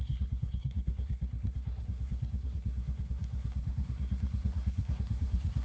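Royal Enfield Meteor 350's single-cylinder engine idling through a Red Rooster Performance Polestar aftermarket silencer: a steady, even exhaust beat.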